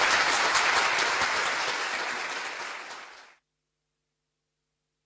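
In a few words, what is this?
audience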